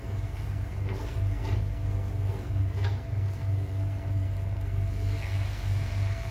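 Silicone spatula stirring and scraping onions and spices around a nonstick frying pan, with a few short scrapes and knocks. About five seconds in, water is poured into the hot pan with a rushing hiss. A low pulsing hum runs underneath.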